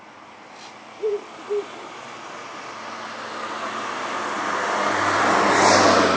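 A passing car whose road noise swells to a peak about six seconds in and then fades. About a second in, two short, low hoots half a second apart come from a Ural owl.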